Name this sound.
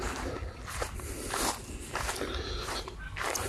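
footsteps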